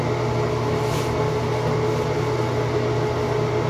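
Steady hum of a room ventilation fan, with a faint brief rustle about a second in as the curly wig is pulled on.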